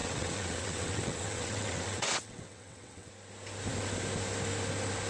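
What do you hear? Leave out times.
Whacheon slant-bed CNC lathe running while turning a Delrin part: a steady machine hum over a hiss.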